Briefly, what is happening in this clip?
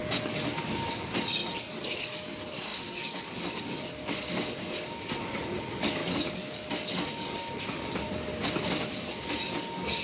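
A diesel-hauled passenger train passing a level crossing while the crossing's warning alarm keeps sounding an alternating two-tone chime. The locomotive's engine swells as it goes by.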